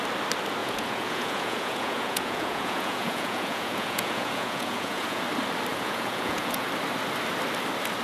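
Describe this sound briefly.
Steady rushing of a fast-flowing river, an even wash of water noise with faint scattered ticks.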